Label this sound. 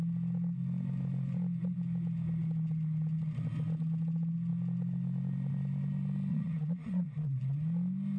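motorcycle engine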